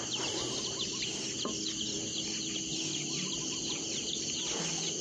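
Small birds chirping, many short quick calls overlapping, over a faint steady low hum, with a single sharp click a little under two seconds in.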